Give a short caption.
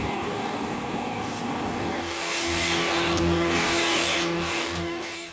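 Woodworking power machinery running steadily.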